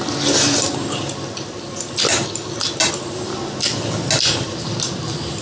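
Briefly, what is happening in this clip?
Fingers mixing rice with thin lentil dal on a stainless steel plate: wet squishing, with irregular sharp clicks against the steel and eating sounds.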